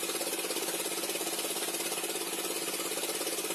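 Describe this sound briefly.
Engine-driven homemade table saw running steadily as a mahogany timber is fed through the blade.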